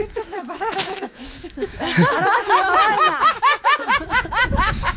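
Women laughing, high-pitched. About one and a half seconds in, a long run of quick repeated laughs, with more than one voice overlapping.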